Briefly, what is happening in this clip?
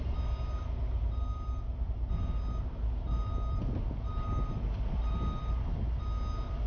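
Semi truck reversing.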